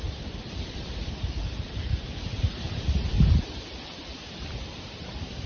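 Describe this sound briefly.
Outdoor ambience with wind rumbling on the microphone and footsteps on dry leaf litter as a person walks up to the microphone and kneels.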